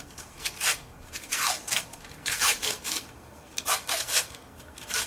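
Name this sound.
hand rubbing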